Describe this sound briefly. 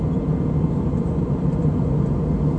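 Airliner cabin noise in cruise flight: a steady low rumble of the engines and airflow, with a faint steady hum over it.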